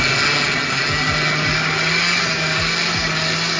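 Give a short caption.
Oster countertop blender running steadily as it mixes a thick carrot cake batter of carrot, oil, milk, eggs and sugar.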